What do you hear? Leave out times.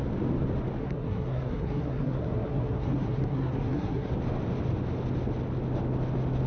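Motorcycle engine running at a steady cruising speed, holding one constant low note, with wind noise on the microphone.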